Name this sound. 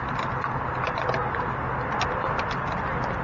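pickleball paddle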